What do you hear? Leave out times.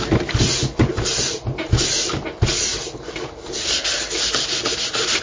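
Dry soft pastel being rubbed and blended into drawing paper by hand, a run of rasping back-and-forth strokes.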